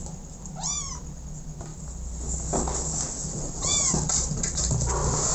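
A young kitten mewing: two short, high mews, about three seconds apart, each rising then falling in pitch. A few faint clicks come in between.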